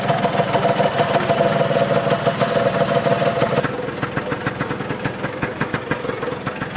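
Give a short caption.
Motor scooter engine idling with a rapid, even beat.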